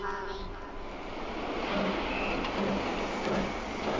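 DJ mix of vinyl records: a funk/disco track fades out in the first half-second as the mixer is turned down, leaving a quieter, steady rushing noise bed from the intro of the next record.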